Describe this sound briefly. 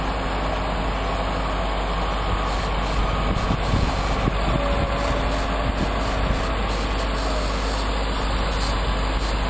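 Caterpillar AP1055D tracked asphalt paver's diesel engine running as the machine moves on a lowboy trailer.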